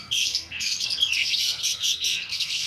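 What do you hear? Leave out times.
Many caged lovebirds chirping and squawking at once, shrill calls overlapping without a break.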